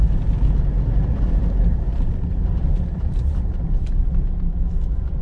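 Steady low rumble of a vehicle's engine and tyres while driving on a paved road, easing slightly about two seconds in. A few faint ticks come through in the second half.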